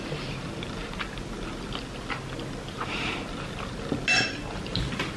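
Cutlery clicking and scraping on a plate during a meal, with one sharp, ringing clink of metal on the plate a little after three and a half seconds in.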